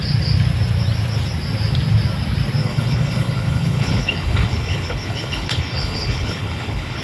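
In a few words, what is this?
rooster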